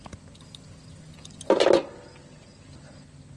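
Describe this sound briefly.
Metal tools clinking on the water heater's brass gas fittings while the gas valve is being unscrewed.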